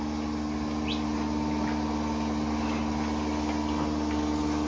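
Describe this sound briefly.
Milking machine's vacuum pump running with a steady hum while the cups are on the animals, with a few faint clicks.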